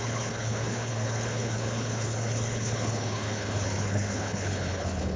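John Deere 8420's six-cylinder diesel engine, chip-tuned to about 300 hp, running steadily under heavy load while pulling a Horsch Tiger 3MT cultivator at full working depth, with a high steady whine above the engine note. The engine note drops in pitch near the end.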